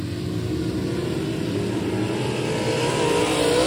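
Dirt-track modified race cars' V8 engines running on the track. The engine note rises and grows stronger over the second half as a car comes by close.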